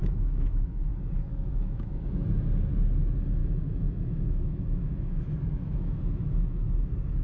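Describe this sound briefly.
Car driving slowly, heard from inside the cabin: a steady low rumble of engine and tyres on the road, with a few faint ticks.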